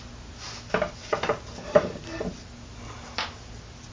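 A few light clicks and taps of small screws being picked up and handled on a wooden workbench, over a faint steady hum.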